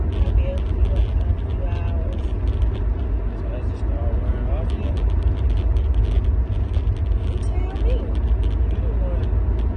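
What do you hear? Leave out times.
Road and engine noise inside a moving car's cabin: a steady low rumble.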